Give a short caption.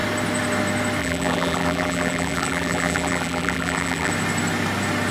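Dodge WC-54's flathead straight-six engine running steadily at cruising speed, heard from inside the cab with tyre and road noise.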